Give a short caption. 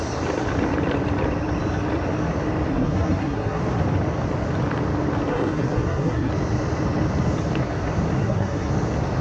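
Segway Ninebot Max G2 electric kick scooter riding steadily along a trail: tyre rumble and wind on the microphone, with a faint steady hum underneath.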